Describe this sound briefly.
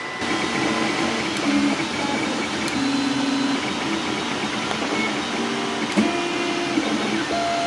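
3D printer's stepper motors whining in steady tones that jump to a new pitch with each move of the print head, over a steady hiss.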